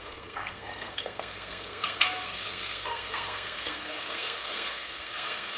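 Chopped onion is pushed off a wooden board into a pot of hot butter and oil, with a few light scrapes and knocks. About two seconds in it sizzles louder as the onion fries and is stirred with a wooden spoon. The sizzle cuts off suddenly at the end.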